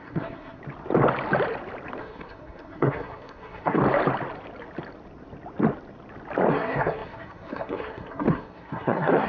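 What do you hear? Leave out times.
Rowboat being rowed at a steady pace.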